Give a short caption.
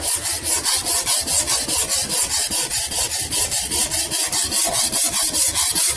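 Golok (machete) blade being sharpened by hand on a whetstone: rapid back-and-forth grinding strokes of steel on stone in long runs.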